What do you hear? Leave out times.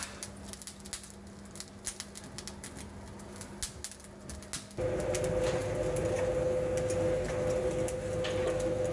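Kebab skewers sizzling over a charcoal grill, with scattered pops and crackles over a steady low hum.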